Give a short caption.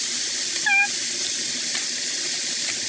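Knife cutting a green bell pepper on a plastic cutting board: faint slicing.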